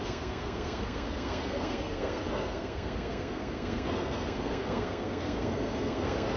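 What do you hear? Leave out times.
New York City subway train pulling out along the platform.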